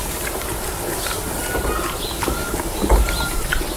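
Young pigs nosing and rustling through straw with a few short high squeaks, and a single knock about three seconds in.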